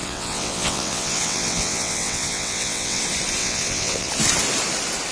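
Black Sea surf washing and foaming through shoreline rocks: a steady rushing hiss, with one louder surge near the end.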